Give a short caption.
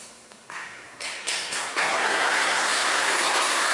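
Audience applause.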